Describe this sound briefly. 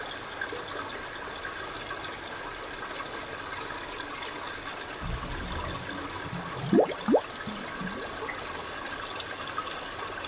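Steady water noise of a goldfish aquarium's circulating, aerated water, with a few short rising blips.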